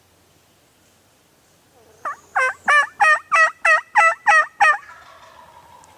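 A rapid series of about nine loud turkey yelps, about three a second, with a fading echo after.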